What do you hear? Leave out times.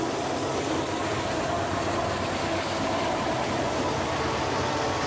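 Freight train passing close by.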